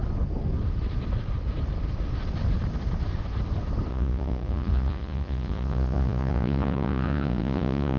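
Wind noise from the airflow over the camera microphone of a paraglider in flight: a steady rushing, swelling a little about six and a half seconds in.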